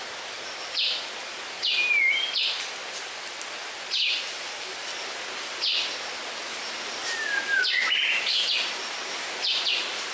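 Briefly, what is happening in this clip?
Forest birds calling over a steady background hiss.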